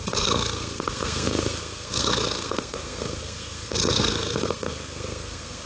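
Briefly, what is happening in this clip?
Domestic cat purring.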